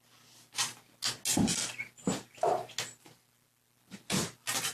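An irregular run of short knocks and rustling scuffles, a cluster of them in the first few seconds and a few more near the end.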